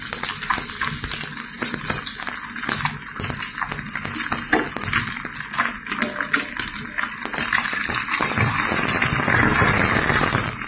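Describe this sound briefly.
An egg frying in a hot flat pan, sizzling and crackling steadily.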